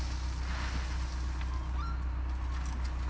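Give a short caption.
Engine of working machinery running steadily while a load of rock is dumped.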